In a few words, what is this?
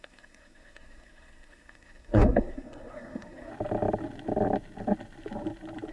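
speargun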